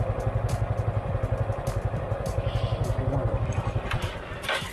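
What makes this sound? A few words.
motorcycle engine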